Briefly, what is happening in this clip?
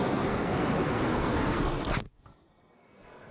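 Ocean surf breaking and washing around a wader in the shallows, a loud, steady rush with wind buffeting the microphone.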